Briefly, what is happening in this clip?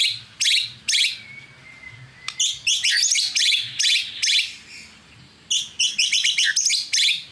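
White-rumped shama singing loudly in phrases with short pauses.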